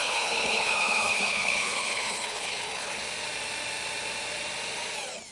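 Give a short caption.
Handheld electric drill drilling out a spot weld in a 1958 Chevrolet Delray's steel floor pan.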